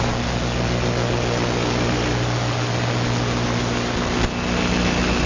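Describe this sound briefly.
Sound-design drone: a steady low hum under a wash of hiss, slowly growing louder.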